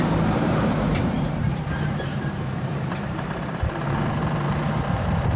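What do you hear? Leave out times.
JCB 3DX backhoe loader's diesel engine running under working load while the backhoe digs soil.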